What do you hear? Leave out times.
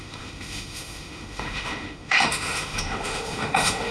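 Light metallic clinks and taps of a bottom-bracket tool and wrench on a bicycle's bottom bracket as a loose cup is unscrewed.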